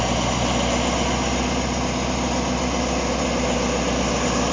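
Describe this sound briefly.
Alsthom diesel-electric locomotive running as it passes close by on the adjacent track.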